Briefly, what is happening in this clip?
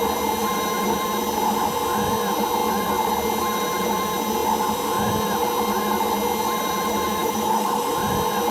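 CNC router spindle spinning at a steady high speed with a fine tapered bit cutting a relief carving, giving a constant high whine and cutting hiss.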